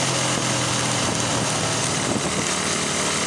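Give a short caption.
Suzuki Raider underbone motorcycle riding along a street: its engine runs under heavy wind rush over the microphone, and the engine note rises and falls a few times with the throttle.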